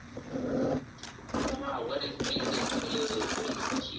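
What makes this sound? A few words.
person eating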